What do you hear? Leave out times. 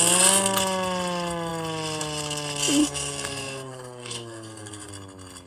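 Small hand-crank air raid siren wailing.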